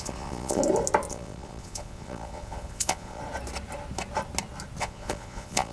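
Light metallic clicks and scrapes as a new magnesium anode rod is fitted by hand into an RV water heater's tank opening, with a little water trickling from the tank.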